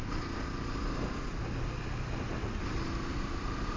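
Honda CL500's 471 cc parallel-twin engine running steadily as the motorcycle is ridden, mixed with wind and road noise.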